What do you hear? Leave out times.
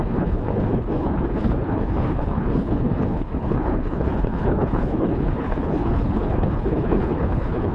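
Steady wind rush on a bonnet-mounted camera's microphone, over the road and engine noise of an Aston Martin cruising at a steady speed.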